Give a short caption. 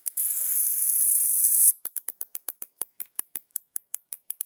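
A trapped bat squeaking: a few sharp high clicks.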